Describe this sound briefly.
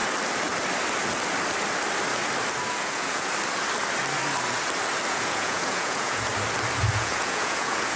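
Sustained applause from a large crowd of standing members of parliament, dense and steady.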